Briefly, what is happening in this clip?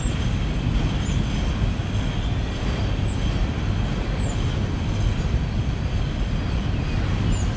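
Loaded coal hopper cars rolling slowly across a steel girder bridge: a steady low rumble with no break.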